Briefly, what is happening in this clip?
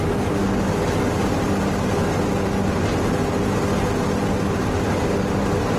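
1983 New Holland combine harvester with its Fiat engine running steadily, heard from inside the cab.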